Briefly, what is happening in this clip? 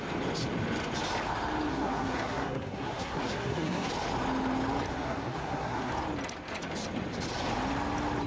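Ural logging truck's YaMZ-238 V8 diesel labouring under heavy load on a snowy uphill.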